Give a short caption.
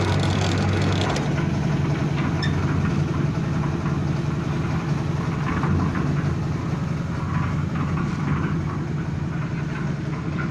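A construction material hoist's winch motor runs steadily as it hauls a loaded trolley up on its cable.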